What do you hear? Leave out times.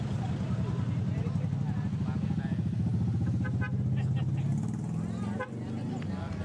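Parade vehicles driving slowly past close by.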